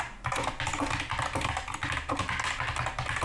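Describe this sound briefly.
Typing on an Epomaker SK61 60% mechanical keyboard.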